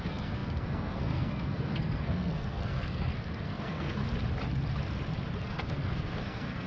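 Water rushing and splashing along the hull of a Hobie Adventure Island sailing kayak under way, with wind rumbling on the microphone.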